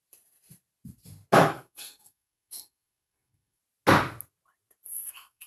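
Two loud thumps, one about one and a half seconds in and another about four seconds in, with a few faint clicks between them.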